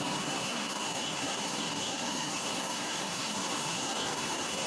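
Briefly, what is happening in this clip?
Steady, loud hiss and roar of steam on the footplate of a class 19D steam locomotive, with a thin high whistling tone running through it and no beat of exhaust.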